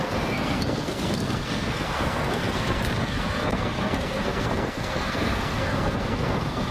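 Steady wind rush on an action camera's microphone while riding a mountain bike at speed in a pack of riders, mixed with the bike's rolling noise.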